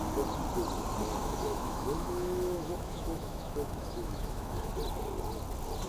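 Wind rushing over the microphone and road noise from a moving bicycle, with a string of short, low hooting tones that rise and fall throughout.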